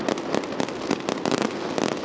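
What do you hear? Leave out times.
Fireworks display.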